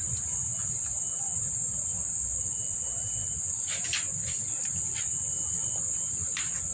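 Steady, high-pitched insect trill, like crickets, running unbroken, with a few brief soft clicks.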